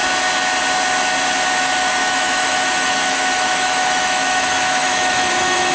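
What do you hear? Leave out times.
Steady whirring hum of a powered-up CNC Swiss-type lathe and its motors and pumps, with several steady tones.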